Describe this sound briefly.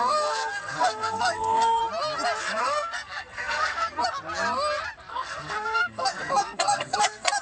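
A large flock of Canada geese honking, many calls overlapping without a break.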